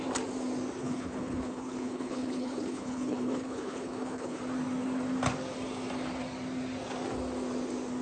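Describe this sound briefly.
Canister vacuum cleaner running steadily as its floor head is pushed over rugs and laminate flooring, a steady motor hum with a few light knocks of the head against edges.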